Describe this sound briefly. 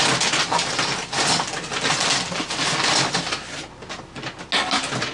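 Rustling and irregular light clicking and clattering as 3D-printed plastic robot leg parts are gathered from a plastic bag and set down on a wooden desk.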